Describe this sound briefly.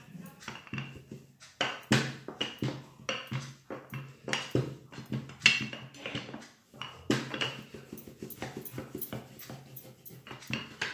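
Wooden rolling pin rolling dough thin on a tabletop: irregular knocks, rumbles and scrapes as it is pushed back and forth, over a steady low hum.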